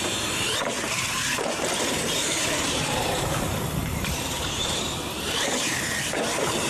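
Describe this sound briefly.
Radio-controlled monster truck running a freestyle course on concrete: its motor whines up and down in pitch as it speeds up and slows, with tyres scrubbing and repeated sharp clatters as it lands off ramps.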